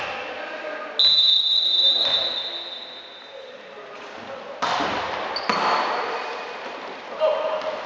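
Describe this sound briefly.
Volleyball being hit during a rally, with sharp impacts echoing in a sports hall.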